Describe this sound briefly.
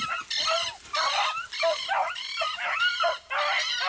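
Several beagles baying in a continuous run of overlapping, arching calls, the cry of hounds in full voice on a rabbit's trail.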